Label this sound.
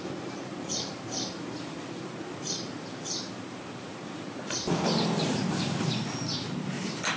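sander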